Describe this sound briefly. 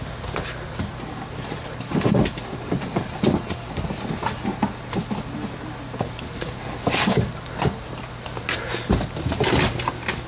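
Young kittens scrambling and pawing over books, paper and a cardboard box: light taps, scratches and rustles at irregular intervals, over a faint steady low hum.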